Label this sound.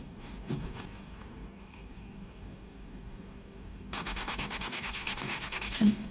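sandpaper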